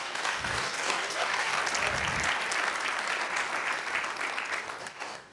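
Congregation applauding, dying away near the end.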